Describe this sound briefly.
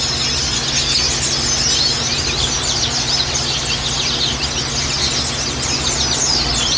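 White-eyes (Zosterops) singing, a dense chorus of many rapid, high, overlapping chirps and trills with no pause.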